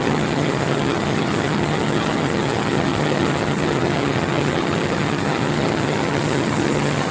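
Fast-flowing mountain water rushing steadily, an even, unbroken wash of noise.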